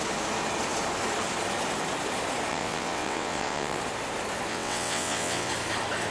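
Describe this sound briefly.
Steady roadside traffic noise from double-decker buses and cars running along a busy city road.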